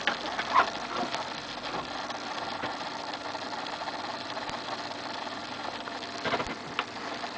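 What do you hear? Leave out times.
A steady machine hum with a faint whine.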